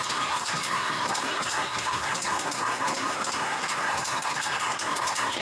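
A compact flat treadmill running under a person walking on it: a steady motor and belt noise with quick, regular footfalls on the belt.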